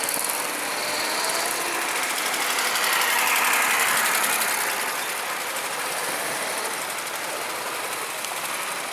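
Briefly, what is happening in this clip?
Go-kart engines running as karts lap the track, with pitch rising and falling as they accelerate and lift.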